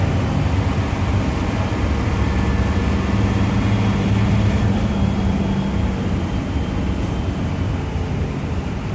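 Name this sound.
bus engine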